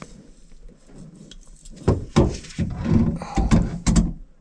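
Hollow knocks and clunks of a white plastic sink drain trap and its fittings being handled and worked loose by gloved hands, with rustling in between; the loudest knocks come about two seconds in and again near the end.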